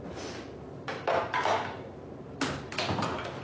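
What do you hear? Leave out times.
Off-camera handling at a manual die-cutting machine: an irregular string of clicks, knocks and rustling as the cutting plates, dies and cardstock are handled and run through.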